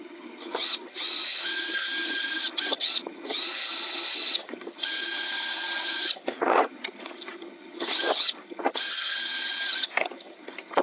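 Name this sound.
cordless drill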